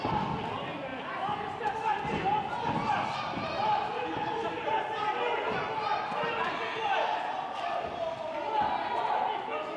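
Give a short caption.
Spectators and cornermen shouting continuously in a large hall during a boxing bout.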